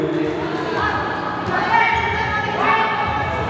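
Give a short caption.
Live basketball game sound in an echoing gym hall: a basketball bouncing on the court with players and spectators calling and shouting throughout.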